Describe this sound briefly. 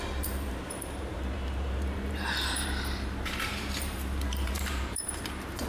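A ceramic plate clinking as it is set down on the table.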